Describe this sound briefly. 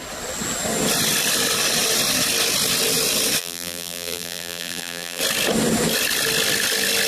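Wood lathe turning a silver maple blank: a steady motor hum under the loud hiss of a turning tool cutting the spinning wood.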